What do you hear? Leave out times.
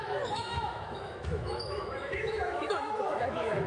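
Basketball being dribbled on a hardwood gym floor, repeated low thumps, under the constant talk and calls of spectators, all echoing in a large gymnasium.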